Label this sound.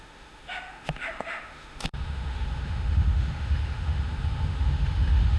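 dog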